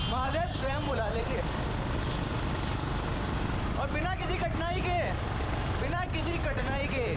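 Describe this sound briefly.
Loud wind buffeting and rumble from riding on a motorcycle, running under a man's talk.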